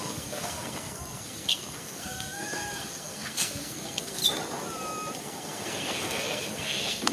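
A handful of faint, short, high-pitched animal chirps and thin squeaky calls, a second or so apart, over a low background hiss.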